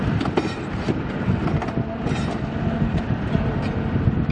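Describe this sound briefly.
Heavy machine's engine running steadily.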